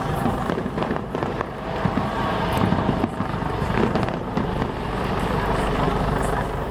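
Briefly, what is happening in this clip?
Fireworks display: shells bursting with sharp bangs a few times, over a steady low rumble and the chatter of a crowd.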